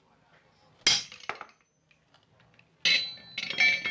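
Metal-on-metal hammering: a hard ringing strike on a steel bolt and pipe about a second in, a lighter knock just after, then a clatter of ringing metal knocks near the end.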